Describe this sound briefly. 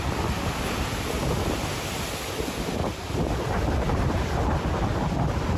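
Rough sea surf breaking and washing up the shore in a continuous churning rush.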